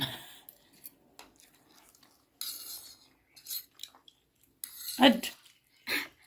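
Cutlery clinking and scraping against plates and bowls during a meal of noodles, in scattered short clicks, with a couple of brief voice sounds in between.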